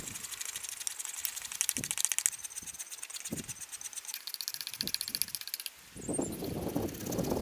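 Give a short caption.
A wooden hammer handle clamped in a vise being shaved and shaped by hand: repeated scraping, rasping strokes across the wood, with a few louder, heavier strokes among them.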